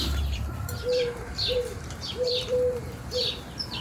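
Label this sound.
bird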